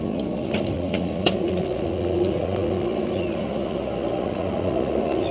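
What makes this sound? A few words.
shutter motor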